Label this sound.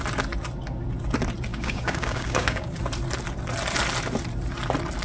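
handling noise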